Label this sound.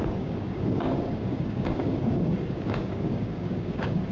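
knocks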